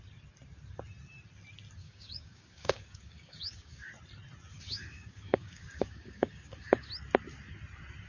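A bird calling with short rising chirps every second or two, over a low rumble, with several sharp clicks scattered through the middle.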